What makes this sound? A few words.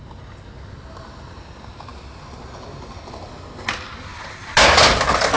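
skateboard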